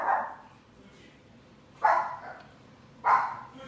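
Pet dogs barking in short single barks: one dying away at the start, another about two seconds in, and a third about a second later.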